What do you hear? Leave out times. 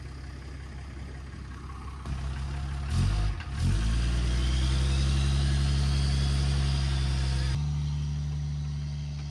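Boat motor running steadily.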